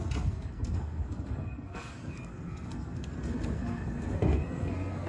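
Garbage truck running on collection: a steady engine rumble with several clanks and bangs, and a faint whine that slowly rises in the middle.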